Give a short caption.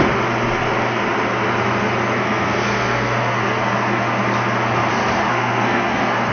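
Electric motor of a Cove SH-5 chicken shredder running with a steady hum while it shreds cooked chicken breast.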